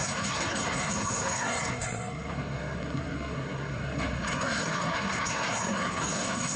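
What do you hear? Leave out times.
Komatsu D41PX crawler bulldozer's diesel engine running under load as it pushes a pile of dirt with its blade, its steel tracks clanking, with high squeaks over the top.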